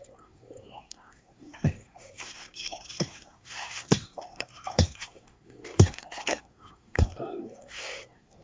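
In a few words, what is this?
chewing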